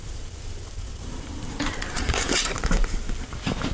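Tarot cards being handled: light rustling, scraping and clicking of card stock, starting about two seconds in. Before that there is only a faint low hum.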